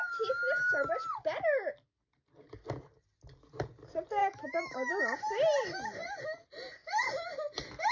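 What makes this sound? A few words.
child voice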